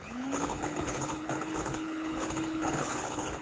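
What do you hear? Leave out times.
Electric hand mixer running, its beaters whisking an egg into creamed butter and sugar in a glass bowl.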